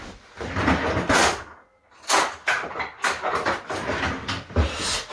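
Kitchen cupboard and drawer being opened and shut while someone fetches a tablespoon, with irregular knocks and clatters. The loudest knock is about one and a half seconds in, and another comes about two and a half seconds in.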